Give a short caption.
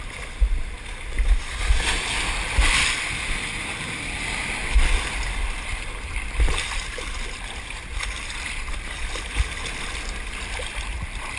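Sea water sloshing and splashing close around a surfboard as it is paddled through small surf, with frequent short low thuds.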